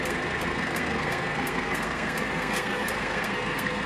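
A 2013 GAZ Gazelle's 2.8-litre turbocharged inline-four diesel idling steadily, heard from inside the cab. Over it the hazard-light flasher ticks faintly, about three times a second.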